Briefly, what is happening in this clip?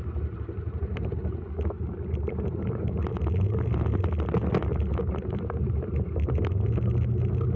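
Motorcycle engine running while riding.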